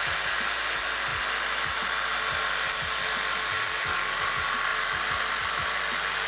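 DeWalt jigsaw crosscutting a 1x3 board: a steady high motor whine over the sound of the blade sawing through the wood, with the motor spinning down near the end as the cut finishes.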